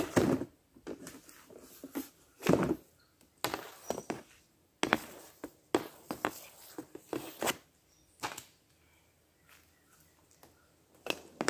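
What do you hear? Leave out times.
Hockey stick blade clacking and scraping on a homemade shooting pad as shots are taken, with the thunks of pucks or balls being struck. The sharp hits come in clusters with short pauses between them.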